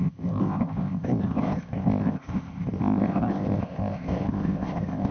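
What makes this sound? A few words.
big cats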